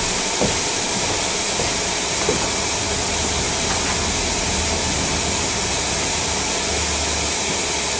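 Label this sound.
room tone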